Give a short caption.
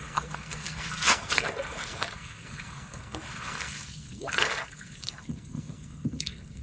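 Water splashing and dripping as a gill net is hauled hand over hand into a wooden canoe, with irregular short splashes and knocks throughout.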